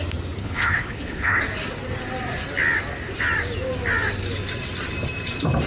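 A crow cawing five times in short single calls, with a sharp thump about five and a half seconds in.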